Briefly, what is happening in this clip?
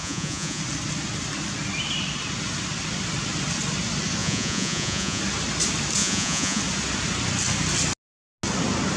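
Steady low engine rumble, like a motor vehicle running nearby.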